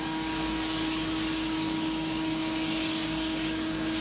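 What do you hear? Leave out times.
Large gantry CNC milling machine cutting a metal plate: a steady whine of several held tones from the spindle, over a high hiss of cutting that swells and fades.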